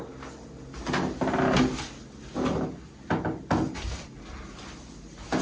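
Irregular soft thuds and knocks, about five of them, the loudest about a second in: footsteps and handling noise of someone walking a handheld camera across a carpeted room.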